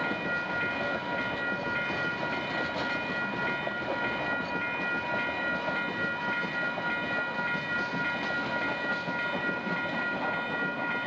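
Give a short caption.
A train rolling past on the rails, a steady rush of wheel noise with a regular pulsing clatter. A steady high ringing tone runs unchanged through it.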